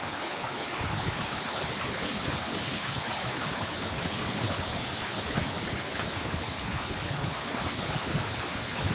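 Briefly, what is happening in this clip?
Heavy rain pouring down: a steady, dense hiss of falling water.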